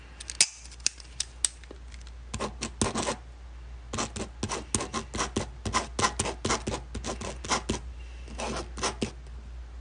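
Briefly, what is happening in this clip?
Ballpoint pen writing on paper: quick scratching strokes and ticks in irregular bursts, with short pauses between.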